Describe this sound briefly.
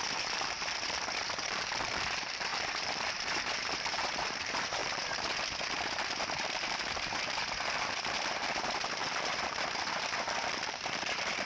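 Large bamboo bonfire tower burning: continuous, dense crackling with many sharp pops of bamboo bursting in the flames.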